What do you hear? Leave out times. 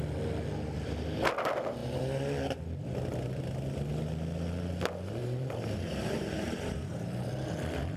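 A demolition derby car's engine, heard from inside the car, revving up and down over and over as it drives and reverses. A few sharp bangs from hits and collisions cut through it.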